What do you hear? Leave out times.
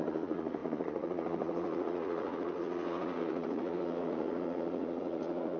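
Helicopter running loud and steady as it flies in and sets down, its rotor and turbine heard throughout.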